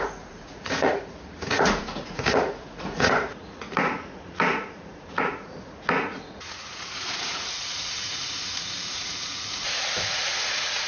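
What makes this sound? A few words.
frying food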